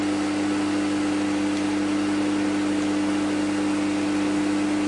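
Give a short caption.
Steady electrical hum with a low hiss from a running reef aquarium's equipment, its circulation pumps and protein skimmer.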